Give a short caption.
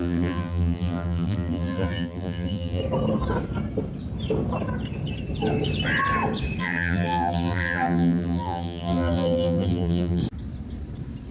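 Birds calling: rapid high chirping.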